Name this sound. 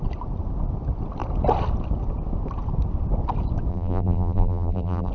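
wind and water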